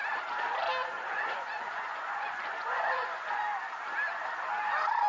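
A large flock of snow geese calling together at a distance, a dense, continuous chorus of many overlapping honks.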